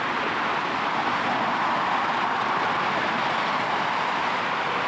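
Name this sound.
traffic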